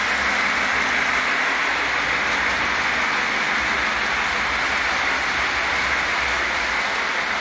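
Lionel Pennsylvania Flyer O gauge model train running around three-rail track, its wheels and motor making a steady, even rolling noise.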